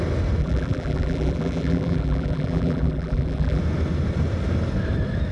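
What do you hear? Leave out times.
Motorcycle engine accelerating.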